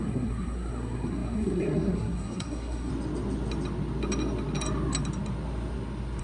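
Light metallic clicks of an AR-15 bolt with a no-go headspace gauge being worked in the barrel extension: the bolt lugs knock against the extension but will not rotate into lock, a sign that headspace is within limits. A few clicks, several bunched around the middle, over a steady low hum.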